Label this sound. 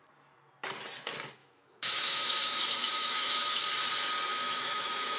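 water tap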